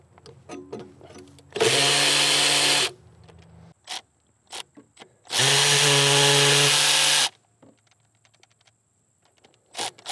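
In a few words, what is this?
cordless ratchet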